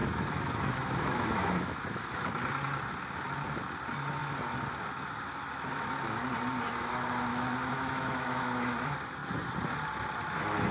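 Massey Ferguson 260 tractor's diesel engine running hard under load as it strains to pull out of deep mud with a wooden beam chained to its rear tyre. The engine note rises and falls several times.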